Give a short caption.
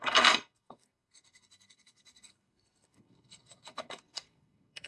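Steel fittings clinking and scraping against a cast-iron machine base as they are fitted by hand.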